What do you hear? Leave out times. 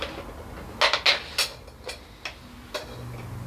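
Shoe-rack poles clicking and clattering against each other and against the plastic frame as they are picked up and pushed into its holes.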